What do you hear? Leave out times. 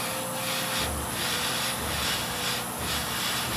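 Continuous rubbing noise.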